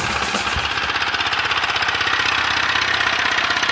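An engine running steadily, with a fast, even pulse.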